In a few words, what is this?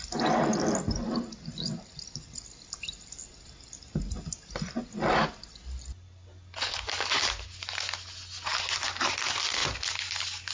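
biscuit wrapper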